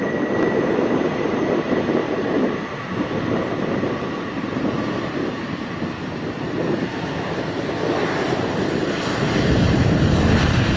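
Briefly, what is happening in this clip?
Boeing 747-400 freighter's four turbofan engines running at taxi power: a steady rushing rumble with a faint high whine.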